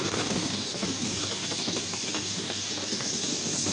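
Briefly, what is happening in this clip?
Olive size-grading machine running: olives clattering on its turning stainless-steel roller bed in a dense, continuous rattle over the steady hum of its electric drive.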